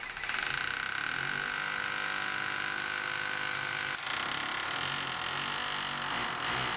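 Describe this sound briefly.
Cordless drill drilling into a concrete wall.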